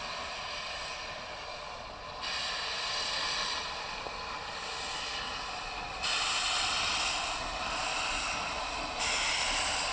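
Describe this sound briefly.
Steam railmotor No. 93 hissing loud steam from beneath its underframe as it gets under way, the hiss rising and falling in long surges.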